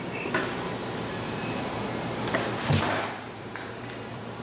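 A steady mechanical hum with several sharp clicks and knocks over it. The loudest is a thump about three seconds in, followed by a brief hiss.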